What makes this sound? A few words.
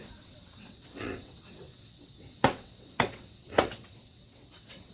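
bamboo pole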